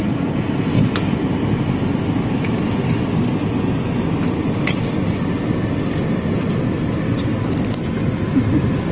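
Inside a moving car: steady low road noise from the engine and tyres while driving, with a few faint clicks.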